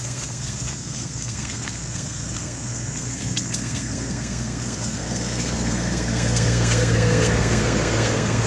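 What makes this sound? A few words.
traffic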